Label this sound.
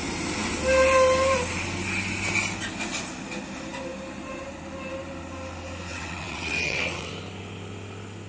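truck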